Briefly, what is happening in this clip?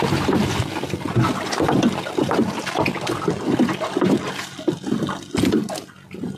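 A fishing net being hauled in by hand over the bow of a small wooden boat: irregular knocks and rustles of the wet net against the boat, with water sloshing. A faint steady low hum runs underneath.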